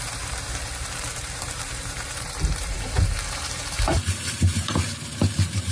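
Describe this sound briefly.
Kimchi fried rice sizzling in a nonstick pot while a wooden spatula stirs it.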